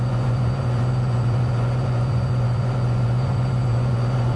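Cessna 182's six-cylinder piston engine and propeller droning steadily under climb power, heard inside the cabin as an even, low hum.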